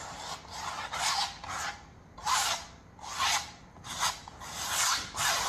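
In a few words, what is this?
palette knife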